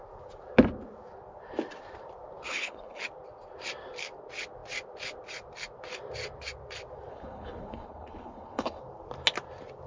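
Wooden spreader scraping mayonnaise across toasted burger buns: a run of quick rasping strokes, about three a second, with a sharp knock about half a second in and a few clicks near the end.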